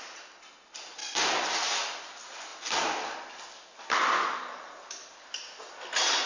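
BMX bike on a hard floor: a few rushing scrapes, then two sharp bangs, the louder about three and a half seconds in and another about five and a half seconds in, each ringing on briefly in an echoing passage.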